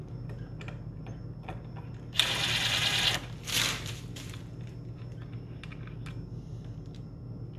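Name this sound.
cordless drill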